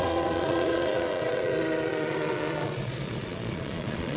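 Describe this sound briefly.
Freight locomotive's multi-note air horn sounding a series of long blasts with short breaks as the train approaches.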